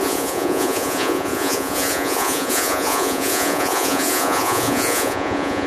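A metal spoon stirring and scraping a steel pan of milk just curdled with lemon juice, in quick repeated strokes of about two a second, stopping a little before the end. A steady low hum from the induction cooktop runs underneath.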